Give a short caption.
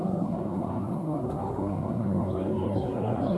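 A steady low engine hum.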